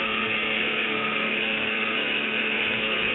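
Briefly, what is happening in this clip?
Outdoor nest-cam microphone ambience: a steady hiss and electrical hum under a distant low rumble of road traffic.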